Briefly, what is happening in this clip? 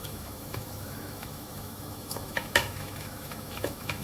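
Breadcrumb-coated potato balls deep-frying in hot vegetable oil: a steady, fairly quiet sizzle with scattered sharp pops and crackles.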